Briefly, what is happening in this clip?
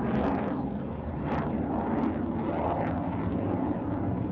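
F-16 Fighting Falcon jet engine roaring overhead, its pitch sweeping slowly as the jet passes.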